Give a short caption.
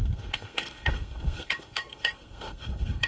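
Metal shovel chipping at packed snow and ice, giving a string of sharp, uneven clinks and knocks, some with a short ring.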